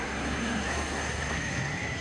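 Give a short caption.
Automated side-loader garbage truck at work, its diesel engine running hard to power the hydraulic arm as it lifts and dumps a cart. Sharp knocks of the cart against the truck and rising hydraulic whines come through over the engine.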